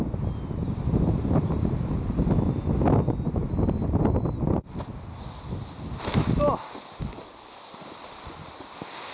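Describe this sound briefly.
Loud wind rushing and buffeting over the camera microphone of a paraglider in flight, cut off abruptly a few times.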